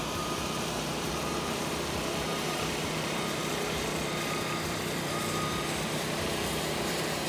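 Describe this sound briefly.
Steady engine noise from pavement-maintenance machinery running.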